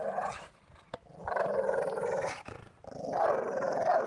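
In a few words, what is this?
dog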